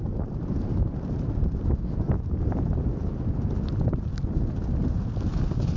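Racehorses galloping on grass turf, their hoofbeats a rapid, continuous drumming heard from the saddle of one of them, under a heavy low wind rumble on the microphone.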